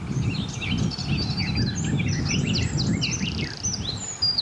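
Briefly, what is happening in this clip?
Wild birds singing and chirping.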